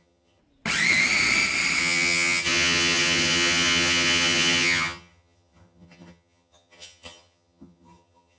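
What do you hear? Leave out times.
Electric mini chopper grinding whole coriander seeds, peppercorns and other dry spices.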